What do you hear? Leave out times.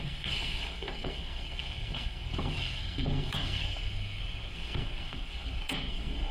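Spatula stirring a thick shredded-chicken and cream filling in a metal pot, with scrapes and knocks against the pot, over a steady hiss.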